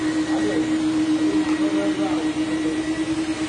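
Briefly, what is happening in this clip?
Commercial drum vacuum cleaner running steadily on carpet, a constant motor hum with a faint high whine above it.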